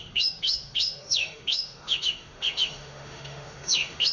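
Orange-headed thrush singing a rapid string of short, sharp whistled notes, each stepping down in pitch, about three a second, with a brief pause near the end. The bird is in half breeding condition ('setengah birahi'), singing in the 'teler' style.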